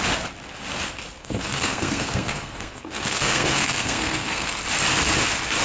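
Rustling and crinkling of new clothes and their packaging being handled and pulled out by hand, louder from about two and a half seconds in.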